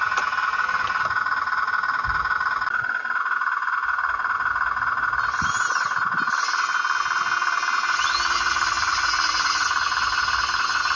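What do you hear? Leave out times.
Steady high-pitched whine of a small electric motor.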